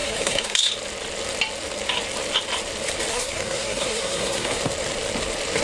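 Ground beef with onion and bell pepper sizzling steadily in a pot on the stove, with a wooden spoon stirring through it near the end.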